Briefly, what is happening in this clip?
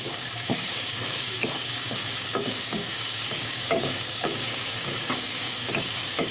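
Minced pork, diced carrots and green beans sizzling in oil in a nonstick wok, with a steady hiss. A wooden spatula scrapes and knocks against the pan at irregular moments as the food is stir-fried.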